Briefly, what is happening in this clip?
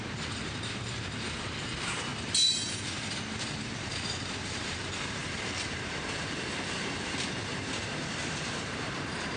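Double-stack intermodal well cars of a long freight train rolling past close by: a steady rumble of steel wheels on the rails.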